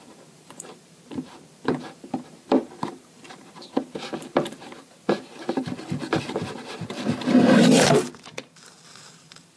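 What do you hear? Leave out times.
Silicone spatula stirring slime in a bowl.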